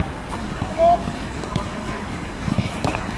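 A football being struck during play: three sharp thuds, the loudest about one and a half seconds in. A brief voice is heard at the start, with faint background voices.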